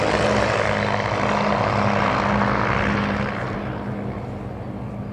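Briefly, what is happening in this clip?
Three vintage twin-engine piston aircraft (a Let L-200D Morava, an Aero Ae-45S and an Aero Ae-145, all on Walter inline engines) flying past in formation.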